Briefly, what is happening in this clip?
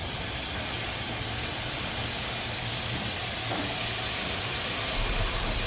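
Steam locomotive hissing steadily over a low rumble.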